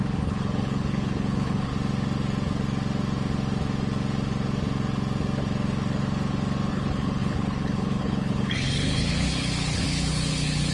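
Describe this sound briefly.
A motor runs steadily.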